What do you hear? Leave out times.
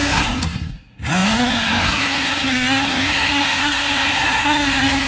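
FPV quadcopter's motors and propellers whining, the pitch wavering up and down with the throttle.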